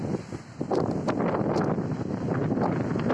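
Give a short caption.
Strong storm wind buffeting the microphone over the rush of heavy surf breaking on a pebble shore.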